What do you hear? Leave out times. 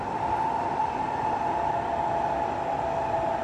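Kawasaki C151 metro train running through an underground tunnel, heard from inside the car.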